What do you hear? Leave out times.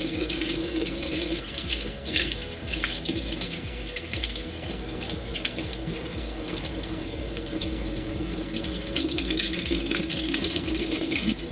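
Tap water running from a kitchen faucet through a turbo exhaust manifold and pouring out into a stainless steel sink: a steady, continuous rush and splash.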